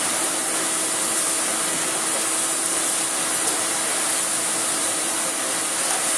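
Miele S228i canister vacuum cleaner running steadily at one constant pitch with an airy hiss, its floor head being pushed over a rug.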